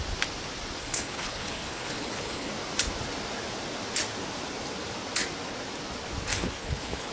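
Excess tails of plastic cable ties being snipped off with cutters, six sharp snips about a second apart, over a steady hiss.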